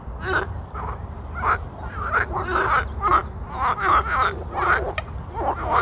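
A chorus of frogs calling from a pond: short croaking calls from several frogs, overlapping and following each other about twice a second.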